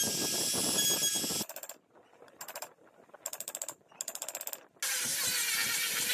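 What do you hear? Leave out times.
Power tools working wood.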